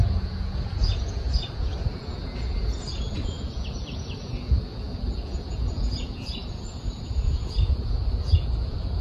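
Wild birds chirping now and then in short calls over a steady high insect drone, with a low, uneven rumble of wind on the microphone.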